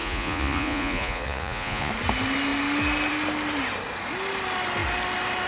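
Electric motors of a Huina remote-control toy excavator whining as the boom, arm and bucket move. The whine comes in three runs over a steady buzz, each run rising quickly in pitch as it starts and dropping as it stops.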